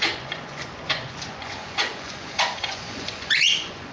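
A spark plug being turned into its hole by hand with a rubber hose pushed over it: a few sharp clicks, about one a second, then a short rubbery squeak near the end as the plug seats hand-tight.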